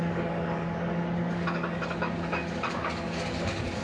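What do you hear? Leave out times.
Diesel engine of a demolition excavator running steadily, with several stretches of rapid rattling as the machine works.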